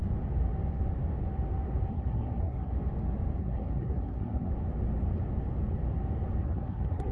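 Steady low rumble of a lorry's diesel engine and road noise, heard inside the cab while cruising.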